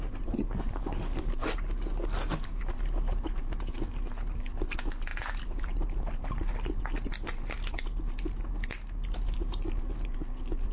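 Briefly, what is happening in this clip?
Close-miked chewing, sucking and slurping on cooked red prawns, with irregular crackles and clicks as the shells are cracked and peeled apart by hand.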